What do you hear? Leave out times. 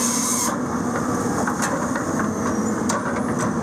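Heavy logging machine working a Rotobec grapple saw: the engine and hydraulics run hard and steady while the saw cuts through stumps and logs.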